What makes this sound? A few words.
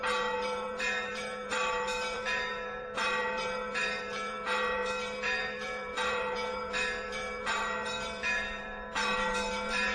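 church bell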